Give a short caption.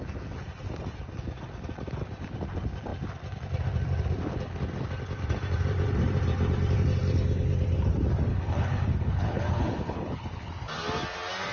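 Taiga Varyag 550 V snowmobile's engine running, heard from the seat.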